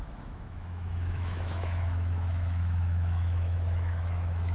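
A low, steady engine drone that swells over the first two seconds, then holds at an even pitch.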